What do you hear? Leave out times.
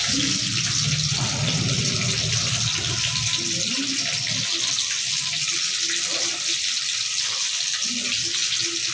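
Steady sizzling hiss of hot oil frying, with scattered soft knocks and scrapes of a spoon mixing in a steel bowl.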